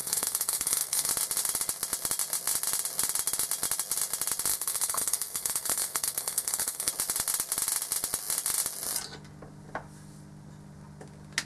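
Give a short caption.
High-voltage electrical discharges crackling rapidly and densely inside a modified 200-watt incandescent bulb fed by a Leyden-jar capacitor bank.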